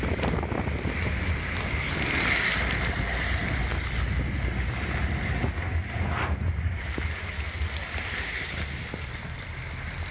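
Heavy rain pouring down onto floodwater, a steady noisy rush, with wind buffeting the phone's microphone as a deep rumble underneath.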